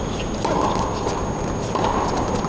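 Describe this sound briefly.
A tennis serve and rally on an indoor hard court: a racket strikes the ball.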